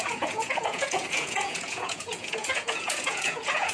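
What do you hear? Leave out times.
Chickens clucking in short, scattered calls, with light clicks and knocks.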